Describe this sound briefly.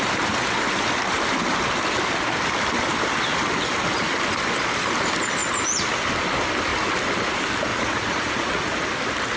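Steady rush of stream water flowing over rocks.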